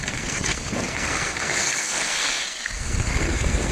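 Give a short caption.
Wind rushing over the camera microphone and skis hissing over packed snow on a downhill ski run.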